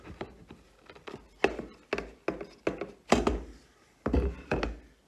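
Wooden frame parts knocking and clunking as a dry-fitted mortise-and-tenon frame is handled, pulled apart and the pieces set down on a workbench: a string of irregular sharp wooden knocks, the loudest around the middle.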